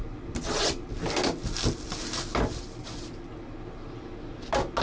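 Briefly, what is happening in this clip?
Cardboard trading-card boxes and cards handled on a tabletop: rubbing and shuffling.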